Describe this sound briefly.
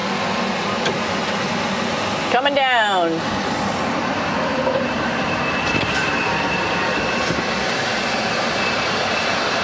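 Steady whir of the International Space Station's cabin ventilation fans and equipment.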